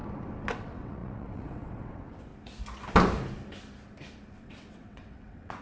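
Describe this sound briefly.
Packaging handled at a counter: a paper cake box opened, with paper rustling and crinkling and scattered light clicks and knocks.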